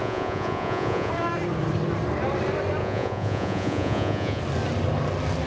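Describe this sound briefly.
A pack of dirt-track race cars running at speed, their engines rising and falling in pitch as the cars accelerate out of the turns and pass by. The sound is loud and continuous.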